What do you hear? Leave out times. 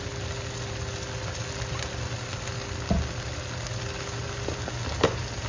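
Sliced beef frying in a pan of soy, oyster sauce and sesame oil, a steady sizzle with a few sharp clicks.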